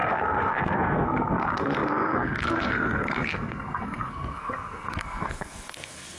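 Muffled underwater rush and gurgle of churning water and bubbles as a swimmer kicks and strokes past. It thins out about four and a half seconds in, with a few sharp splashy clicks, then drops to quieter pool ambience.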